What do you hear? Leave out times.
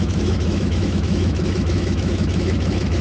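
Spartan Executive's Pratt & Whitney R-985 Wasp Junior nine-cylinder radial engine idling steadily on the ground after start-up.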